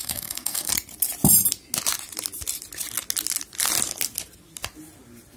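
Scissors cutting open a 2011/12 Pinnacle hockey card pack, and the wrapper crinkling as the cards are pulled out. The rustling comes in irregular bursts, loudest about one and a half seconds in, and dies away after about four and a half seconds.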